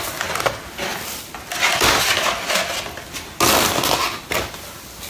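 Soft rustling and scraping as a papier-mâché house is turned and shaken over a container of loose glitter, with a light knock about one and a half seconds in.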